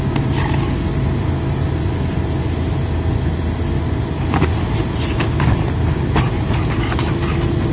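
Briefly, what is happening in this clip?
Steady hum of an inflatable bounce house's electric air blower.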